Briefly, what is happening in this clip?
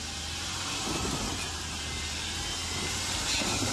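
Off-road vehicle engine running low and steady as it crawls over a rocky obstacle.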